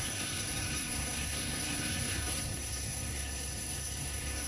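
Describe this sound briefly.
Dremel rotary tool with a tungsten carbide point running at high speed, engraving a design into a burnished metal band: a steady high whine whose tone shifts as the point cuts.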